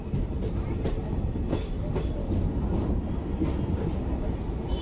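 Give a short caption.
Train running along the track, heard from on board.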